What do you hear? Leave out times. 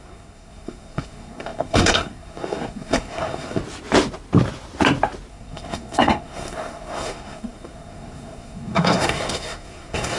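Outdoor gear being handled and packed: scattered sharp metal clinks and knocks.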